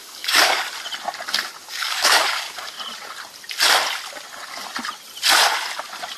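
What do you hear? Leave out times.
Muddy water being bailed out of a shallow pool with a bucket.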